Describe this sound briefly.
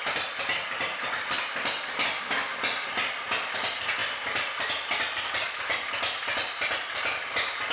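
Custom chopper's S&S V-twin engine idling, a steady rapid pulsing beat.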